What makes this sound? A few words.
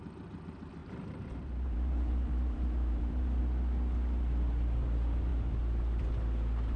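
outboard motor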